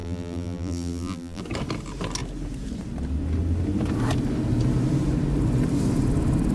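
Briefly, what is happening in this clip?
A Mercedes-Benz convertible's engine starts and runs steadily.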